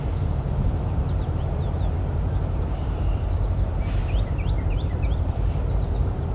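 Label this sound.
diesel locomotive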